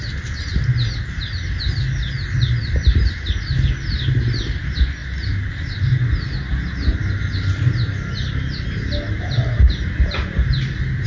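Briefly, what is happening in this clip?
Birds chirping in a quick, steady run of short falling notes over a faint steady hum and a low rumble.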